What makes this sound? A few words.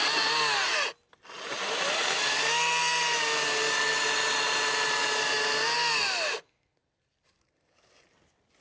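chainsaw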